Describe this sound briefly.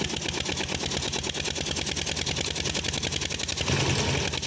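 Petter single-cylinder diesel engine driving a water pump by a flat belt, chugging with even firing strokes.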